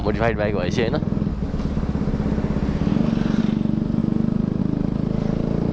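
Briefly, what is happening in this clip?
Motorcycle engine with an aftermarket Akrapovic exhaust running steadily under way.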